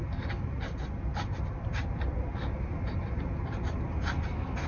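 Keyless chuck of a cordless drill being turned slowly by hand to open its jaws: faint scratchy rubbing with scattered light clicks, irregular and a few a second.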